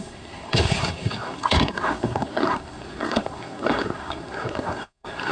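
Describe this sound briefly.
A person biting into and chewing a spoonful of oven-baked white powder chunks close to the microphone.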